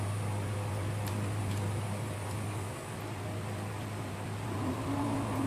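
Steady low hum of an electric room fan, with a few faint small clicks of eating by hand.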